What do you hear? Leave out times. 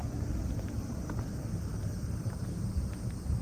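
Footsteps of someone walking, heard as light scattered clicks over a steady high insect drone and a low background rumble.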